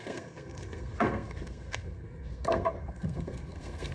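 Dry firewood logs and branches knocking against each other as they are pulled from a woodpile: two loud wooden clunks about a second and a half apart, with lighter knocks between and after.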